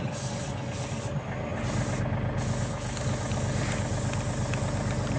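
An engine idling steadily, a low even hum that holds the same pitch throughout.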